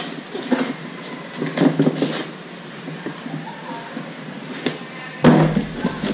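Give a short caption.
Scattered handling sounds of tape and scissors being worked on a styrofoam growbox lid: short rustles, knocks and a few scraping strips.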